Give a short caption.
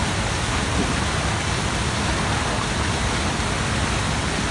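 Many fountain jets of a large cascade spraying and splashing into a pool, a dense, even hiss of falling water.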